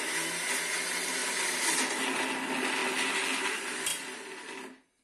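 Electric mixer grinder running steadily on its lowest speed, grinding peanuts with a little oil into crunchy peanut butter. It is switched off and stops about five seconds in.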